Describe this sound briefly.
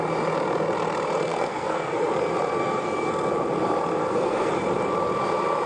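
McDonnell Douglas MD520N NOTAR helicopter flying, a steady rotor and turbine noise with a faint high turbine whine. Road traffic passes beneath it.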